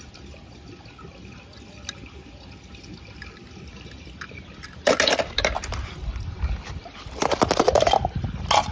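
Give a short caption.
Water splashing and sloshing as small toy cars are dropped into it.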